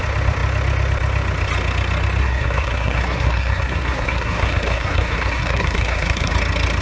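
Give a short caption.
Pettibone telescopic forklift's engine idling steadily, a constant low hum.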